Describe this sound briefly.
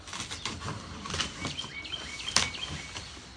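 Cardboard shipping boxes being opened and handled: scattered knocks, scrapes and rustles of flaps and packing, with a few sharp knocks standing out. Birds chirp now and then in the background.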